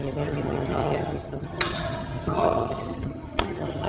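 Spectators talking in a large gym, with a basketball bouncing on the hardwood court. There is a sharp knock about three and a half seconds in, just after a short high squeak.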